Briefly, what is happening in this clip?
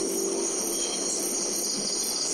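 Night insect chorus: crickets trilling steadily in several high pitches, one layer pulsing quickly.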